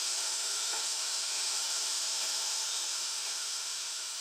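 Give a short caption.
A steady, even high hiss with no separate events.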